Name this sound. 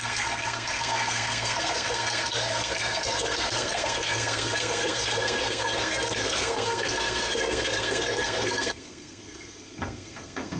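water tap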